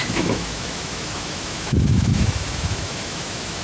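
Handling noise as a handheld camera is moved over the wires: a sharp click just after the start, then a low thump about two seconds in that dies away over half a second, over faint steady hiss.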